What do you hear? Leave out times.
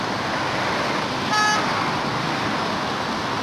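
Steady traffic noise.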